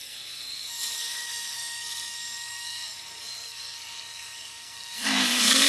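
Steam whistle of Union Pacific No. 844, a 4-8-4 steam locomotive, sounding one loud chord-like blast about a second long near the end, over a faint steady hiss.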